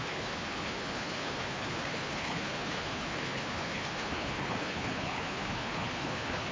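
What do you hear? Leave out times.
Water rushing over Niagara's Horseshoe Falls, a loud steady wash of noise.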